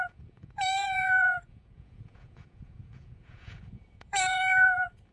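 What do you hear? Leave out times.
Cat meowing.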